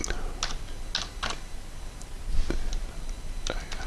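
Typing on a computer keyboard: a handful of separate, unevenly spaced keystrokes as a short word is typed in.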